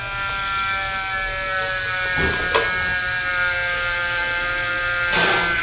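Small electric sail-winch motor of a radio-controlled model raft whining steadily as it lowers the square sail, its pitch sinking slightly, with a sharp click about three seconds in.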